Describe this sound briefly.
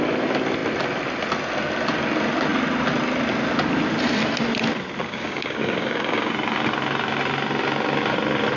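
OO gauge model Class 35 Hymek diesel locomotive and its freight wagons running on the track: a steady motor hum with the wheels rolling and clicking on the rails.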